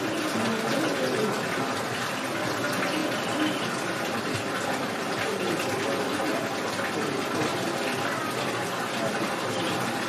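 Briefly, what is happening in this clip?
Small artificial waterfall splashing steadily down a rock wall into a shallow pool.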